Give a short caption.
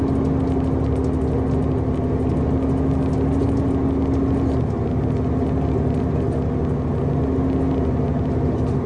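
A loaded truck's engine running and road noise heard from inside the cab while driving.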